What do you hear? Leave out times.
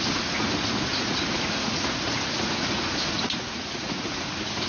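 Heavy rain falling steadily, with the sharp ticks of single drops hitting close by. The sound changes abruptly a few times.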